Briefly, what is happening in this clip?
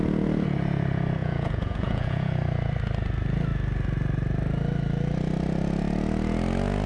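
Honda CRF250 Rally's single-cylinder engine pulling the motorcycle up a winding climb.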